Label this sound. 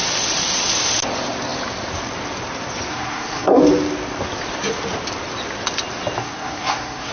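grill sizzle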